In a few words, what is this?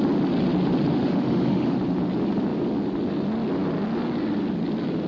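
race car engine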